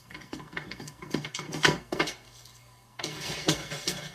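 A small metal baking pan being pushed back into a toy Easy-Bake Oven: a run of light clicks and scrapes as it slides through the oven's slot, then a short pause and more clattering handling near the end.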